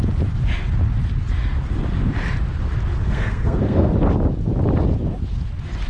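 Wind buffeting the microphone with a loud, gusty low rumble, over footsteps crunching in wet snow about once a second.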